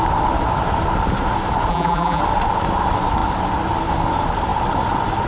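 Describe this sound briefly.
Steady low rumble of a vehicle engine running.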